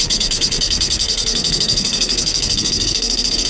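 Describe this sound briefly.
Sharp electrical ticking from a high-voltage electrospray at a plastic emitter tip.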